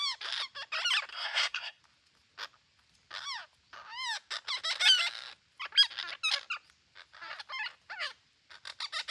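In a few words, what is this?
parakeet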